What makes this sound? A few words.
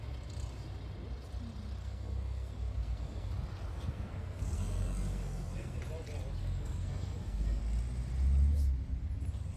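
rumble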